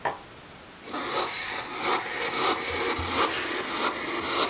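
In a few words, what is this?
toothbrush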